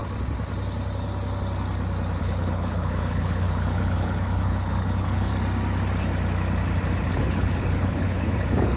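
Farm tractor engine running steadily at an even speed, heard close to its upright exhaust muffler.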